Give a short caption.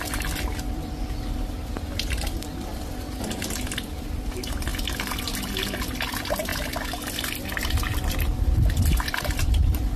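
Rain dripping and rainwater trickling, with dense, irregular drips throughout.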